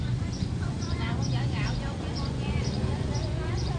Soundscapes > Urban
Chợ Mương Trâu Sáng 2023.04.17 - Morning Chợ Mương Trâu
Sound in Chợ Mương Trâu morning. Record use iPhone 7 Plus smart phone 2023.04.17 07:29
morning, market, sell, business